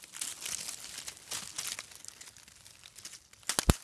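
Dry leaves and twigs rustling and crackling as they are pushed aside close to the phone's microphone, with a few sharp clicks shortly before the end.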